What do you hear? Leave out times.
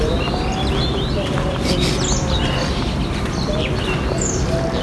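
Several small birds chirping and calling, short high chirps scattered throughout, over a steady low background rumble.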